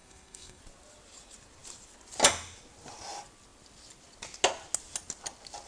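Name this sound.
hand tools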